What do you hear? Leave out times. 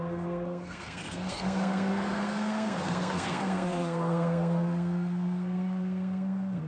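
A Škoda Fabia R5 rally car's turbocharged four-cylinder engine at full throttle. The pitch climbs through each gear and drops at each upshift, several times over. Loud tyre and gravel noise rises as the car passes.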